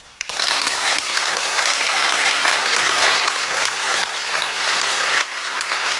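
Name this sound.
applause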